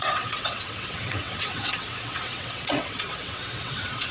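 A few light clicks of a kitchen utensil against cookware, two of them sharp, about two and a half seconds apart, with fainter ticks between, over a quiet background.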